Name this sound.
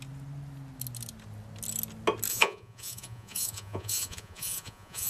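ratchet wrench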